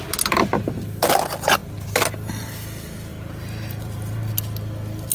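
Screwdriver backing a screw out of a Southco-type slam latch, with a few short clicks and scrapes of metal and plastic latch parts as the bell crank is worked loose. A steady low hum runs underneath.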